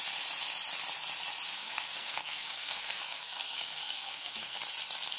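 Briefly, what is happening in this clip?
Small mola fish frying in hot oil in a wok: a steady, dense sizzle.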